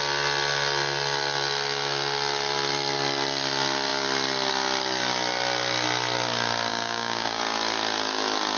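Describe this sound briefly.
Engine of a modified pulling garden tractor: a rough, uneven idle.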